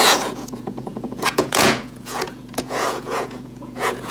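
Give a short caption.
Irregular plastic clicks, rattles and knocks from a VHS cassette and its plastic case being handled, over a steady low hum.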